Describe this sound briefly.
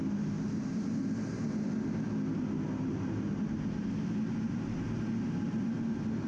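A-10 Thunderbolt II in flight heard from inside its cockpit: the steady, loud drone of its twin TF34 turbofan engines.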